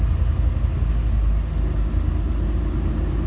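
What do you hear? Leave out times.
Scania N250UD double-decker bus on the move, heard from the top deck: steady low rumble of its five-cylinder diesel engine and tyres on the road.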